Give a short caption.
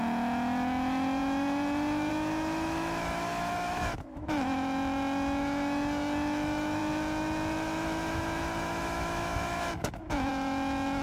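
Supercharged 3.2-litre V6 engine of a VW Caddy van under hard acceleration, heard from inside the cabin, its note rising steadily with the revs.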